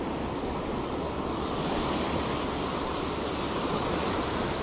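Surf breaking and washing up a sandy beach: a steady rushing that swells about one and a half seconds in.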